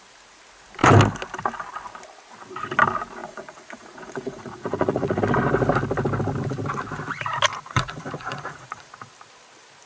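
A wooden band-powered speargun fires underwater with a sharp crack about half a second in. It is followed by handling noises as the rubber bands are stretched to reload the gun: a long rattling stretch in the middle and another sharp click near the end.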